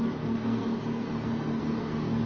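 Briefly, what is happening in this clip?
Fast passenger boat's engines running steadily, heard as a loud, even drone with a strong low hum inside the enclosed passenger cabin.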